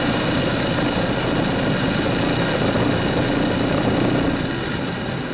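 Zenith CH 650 light aircraft's engine idling with the propeller turning during the landing rollout, heard from inside the cockpit. The engine sound drops slightly about four and a half seconds in.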